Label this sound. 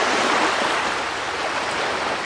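ocean surf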